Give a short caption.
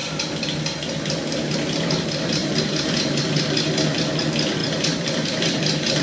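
Homemade magnet-driven crankshaft and flywheel machine, powered by a small 24 V electric motor, running steadily: a low hum with a fast, even mechanical clatter from the spinning crank and moving parts.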